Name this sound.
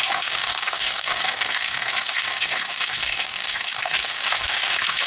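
stream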